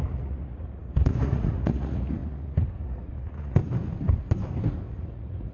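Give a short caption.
Aerial firework display.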